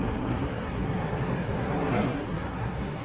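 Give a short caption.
Rolls-Royce Trent XWB jet engines of a departing Airbus A350 at climb thrust, a steady rumble heard from the ground that swells and eases a few times.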